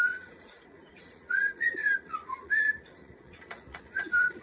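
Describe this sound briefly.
Pet parrot whistling.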